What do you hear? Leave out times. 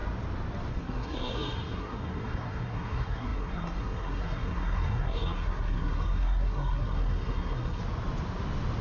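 Busy city street traffic.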